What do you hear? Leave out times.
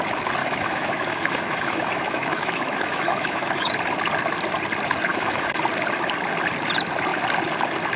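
Gentle babbling water, a small stream trickling and splashing steadily.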